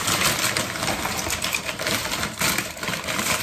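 Frozen mixed berries tipped from a plastic bag, rattling and clicking into a glass blender jug, with the bag crinkling.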